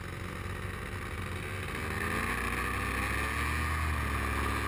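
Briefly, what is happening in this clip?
Paramotor engine and propeller running in flight, its pitch rising and falling as the throttle changes.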